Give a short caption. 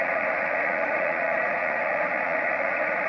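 A 10 GHz amateur radio beacon heard by rain scatter through a single-sideband receiver: a smeared tone in steady receiver hiss. It is keyed on and off in Morse code.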